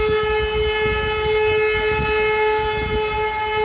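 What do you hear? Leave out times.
Austrian civil-defence siren sounding the 'Warnung' signal: a single steady tone held without rise or fall, the three-minute continuous tone that warns the public of approaching danger.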